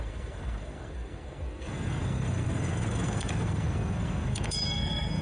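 Steady low rumble of vehicle or engine noise, growing louder about one and a half seconds in, with two sharp clicks and a short metallic ring about four seconds in.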